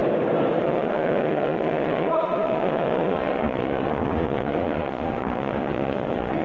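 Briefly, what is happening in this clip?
Spectators at an amateur boxing bout shouting and calling out together in a continuous din of many voices.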